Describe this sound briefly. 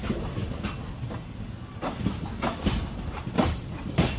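Passenger train coaches running, heard from the coach side: a steady low rumble with irregular sharp clacks of the wheels over rail joints and points as the train takes the turnout onto a loop line.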